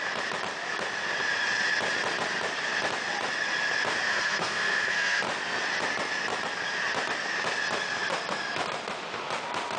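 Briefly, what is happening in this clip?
Fireworks display going off in a rapid, continuous barrage of bangs and crackles.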